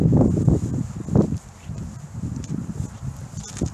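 Footsteps on asphalt with a low rumble of wind and handling on the microphone, loudest in the first second and a half, with a sharp knock about one and a half seconds in.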